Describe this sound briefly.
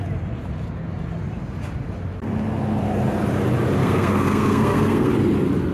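Road traffic passing close by: motorcycle and car engines.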